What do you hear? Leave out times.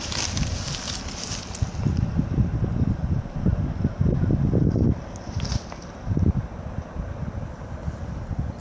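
Wind buffeting an outdoor microphone in uneven gusts, with a few brief scuffs and rustles.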